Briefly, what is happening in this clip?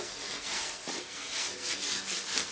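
Palms rubbing a cloth flat over a styrofoam block, a series of irregular brushing strokes of fabric on foam.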